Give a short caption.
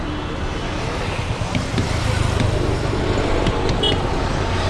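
Road traffic running steadily.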